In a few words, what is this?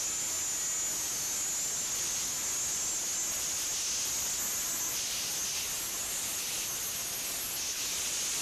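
angle grinder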